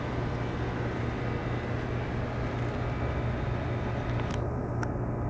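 Steady low machine hum under an even rush of noise, with two sharp clicks half a second apart near the end.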